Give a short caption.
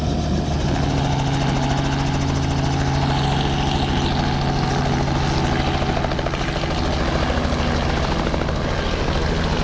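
Light helicopter's engine and rotor running steadily on the pad.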